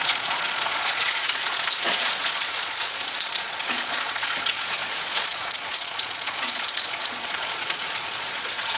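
Taro root (arbi) slices deep-frying in very hot oil, a steady dense crackling sizzle, stirred now and then with a slotted metal spatula.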